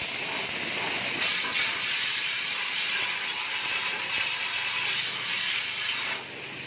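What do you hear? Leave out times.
A steady hissing jet of water from a hose nozzle spraying against a motorcycle's spoked front wheel and hub, rinsing it off.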